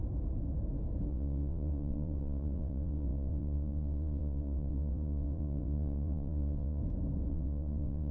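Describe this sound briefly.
Steady low rumble of a moving vehicle, even and unbroken.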